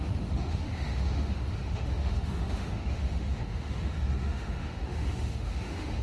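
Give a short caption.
Union Pacific freight train moving along the track: a steady, heavy rumble of the cars rolling on the rails, with a few short, faint wheel squeals.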